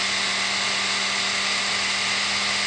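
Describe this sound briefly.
Countertop blender running steadily on a thick green batter of soy milk, frozen spinach and flour.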